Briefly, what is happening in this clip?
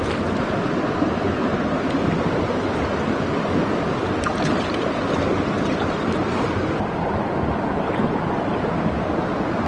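Steady rush of fast river water pouring through rapids and around boulders.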